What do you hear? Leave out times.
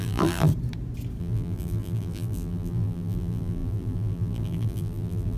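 Cardboard box being handled and opened by hand: flaps rustling and scraping.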